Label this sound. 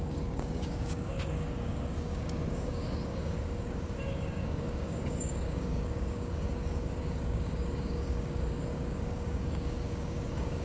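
machinery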